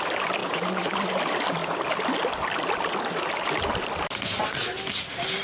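A small stream babbling and trickling over grassy banks. About three and a half seconds in it cuts off, and soft pats and taps of hands working a ball of bread dough follow.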